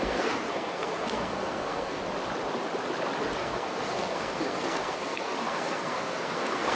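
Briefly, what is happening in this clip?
Shallow mountain stream running over stones.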